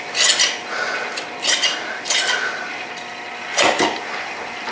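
Scissors snipping fiberglass cloth in a few short, separate cuts, the loudest about four seconds in.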